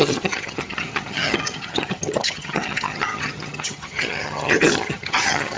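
Close-miked eating sounds: slurping and chewing spoonfuls of soft tofu stew with rice, wet mouth noises and many short clicks.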